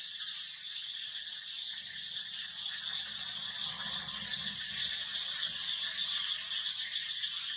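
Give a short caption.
A steady, high-pitched buzzing chorus of insects in forest, with a faint low hum that comes and goes.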